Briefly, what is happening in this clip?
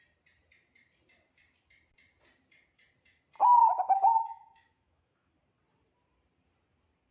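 Zebra dove (perkutut) cooing.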